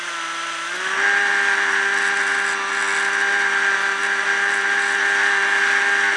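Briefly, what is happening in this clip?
Electric motor and pusher propeller of a Multiplex EasyStar RC plane in flight, heard from a camera on the airframe: a steady whine over a hiss of rushing air.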